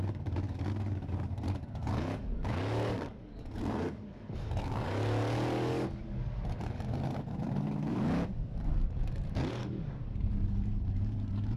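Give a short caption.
Monster truck engines revving hard, pitch sweeping up and down in repeated surges of throttle, with several short louder blasts.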